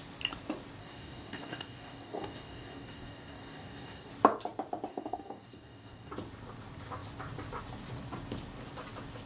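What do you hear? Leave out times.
Small handling noises of a dismantled camera shutter being worked on by hand over a paper napkin: light scratches and scattered taps and clicks.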